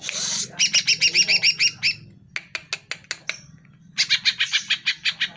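Greater green leafbird (cucak ijo) singing. It opens with a short harsh rasp, then fast runs of repeated sharp whistled notes, about eight a second, broken in the middle by a few scattered single notes.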